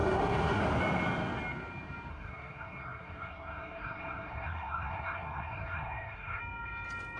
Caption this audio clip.
Light Rail Train Passing
VTA Light Rail crossing. Crossing Guard bell chiming loudly, and Doppler effect of train passing.
Recorded on a Samsung S8.
alarm, bell, Crossing, guard, rail, Train, Trains